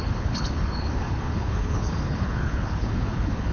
berlin, argentinische allee: haus am waldsee, skulpturengarten - the city, the country & me: haus am waldsee, sculpture garden
the city, the country & me: february 3, 2013
Deutschland, European Union, 3 February 2013